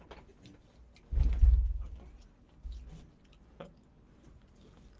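A heavy low thud about a second in, fading out over about a second, then a lighter knock about two and a half seconds in: a man's body dropping onto the floor as he collapses.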